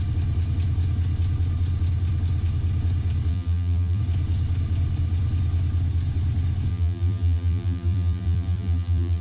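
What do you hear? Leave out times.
Chevrolet Silverado 1500's V8 idling steadily.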